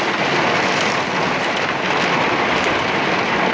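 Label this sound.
rain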